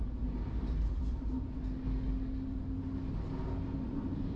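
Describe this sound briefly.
Toronto streetcar running on its rails, heard on board: a steady rumble with scattered sharp clicks and clacks from the wheels over the track.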